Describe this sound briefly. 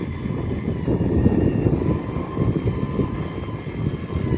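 Thin, steady high whine of small electric toy RC boat motors running on the water, wavering slightly in pitch, over a louder uneven low rumble.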